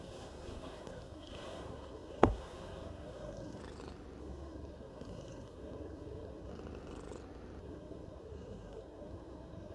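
Domestic cat purring steadily, a low continuous rumble. A single sharp click about two and a half seconds in.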